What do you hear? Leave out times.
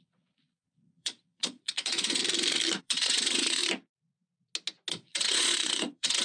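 Small neodymium magnetic balls clicking and snapping together as rows and strips of them are placed and pressed into a wall of balls. The clicks come singly and in quick clusters, with stretches of rattling.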